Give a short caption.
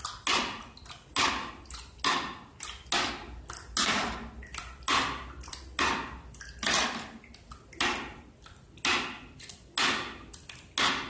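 Plastic spoon stirring thickening liquid hand-wash gel in a plastic bowl, the stage where the SLES is mixed in and the mix thickens.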